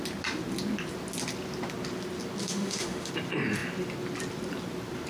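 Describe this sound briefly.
Close-up eating sounds from a snow crab and shrimp boil: chewing, with scattered sharp clicks and crackles of shells being broken and picked apart.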